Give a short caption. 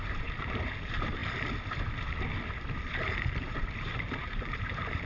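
Water splashing and lapping as a double-bladed paddle dips in stroke after stroke and a sit-on-top kayak moves through the water, with a low rumble of wind on the microphone.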